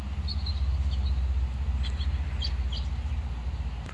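Wind buffeting the microphone outdoors: a loud, choppy low rumble that swells about a second in and eases off toward the end. A few short, high bird chirps sound over it.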